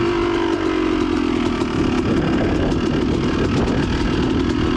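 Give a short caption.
Yamaha YZ250 two-stroke dirt bike engine running under the rider on a trail, heard on board.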